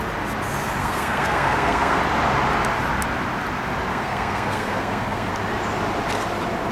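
Steady outdoor background noise of distant road traffic, swelling a little two to three seconds in, with a few faint ticks.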